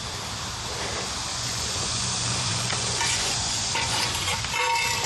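Footsteps through grass, then near the end a quick run of sharp metallic clinks with a ringing tone as a cast iron ingot is knocked out of its iron ingot mold during the shakeout.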